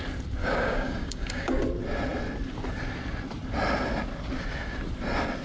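A mountain biker breathing hard while riding, with heavy breaths about every second and a half over a steady low rumble from the ride. A sharp click about one and a half seconds in is the loudest moment.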